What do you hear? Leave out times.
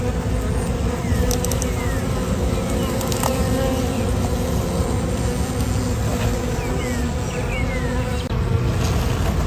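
A honey bee swarm humming steadily at close range: the low, even buzz of many bees as the swarm walks into a new hive box.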